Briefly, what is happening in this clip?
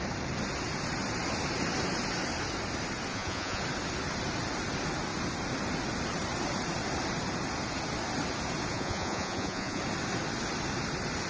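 Ocean surf breaking over a rocky shore.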